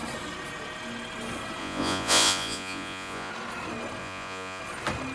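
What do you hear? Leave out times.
Automated side-loading garbage truck running while its hydraulic arm lifts and empties a wheeled trash cart.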